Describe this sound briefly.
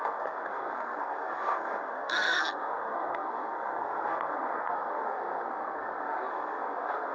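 Shallow river water running steadily over stones and pebbles.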